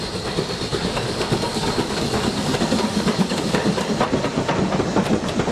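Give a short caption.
BR Standard Class 4MT 2-6-4 tank steam locomotive No. 80151 approaching with a passenger train.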